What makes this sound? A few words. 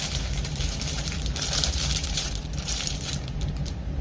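rustling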